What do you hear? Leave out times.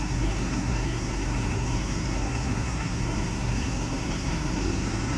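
Honda CMX250C Rebel's air-cooled 234 cc parallel-twin engine idling steadily, run briefly after an oil refill to circulate the fresh oil before the level is checked.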